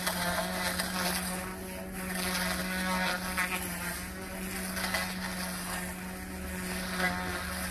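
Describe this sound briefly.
Cordless battery-powered grass trimmer running at a steady high speed, its electric motor whining evenly while the cutting head rips through thick weeds with an uneven swishing crackle.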